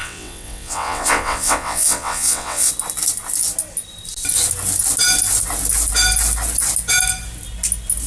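Cumin, mustard seeds and black peppercorns being ground on a stone slab with a stone roller: a run of scraping, crunching grinding strokes. In the second half a dog barks three times, about a second apart.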